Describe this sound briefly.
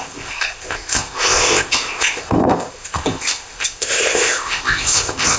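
Close-up mukbang eating sounds: sour-and-spicy sweet-potato noodles being slurped and chewed, with many short wet smacks and clicks.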